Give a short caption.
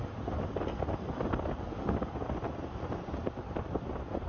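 Wind buffeting the microphone of a phone filming from a moving car, over the low rumble of the car and its tyres on the road, with irregular crackling gusts.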